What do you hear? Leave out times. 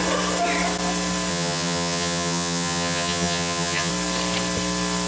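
Steady, faint electrical mains hum from the sound system.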